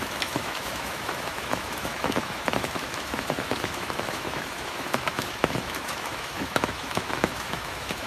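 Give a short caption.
Rain falling steadily on wet paving and trees, with many sharp single drops striking close by.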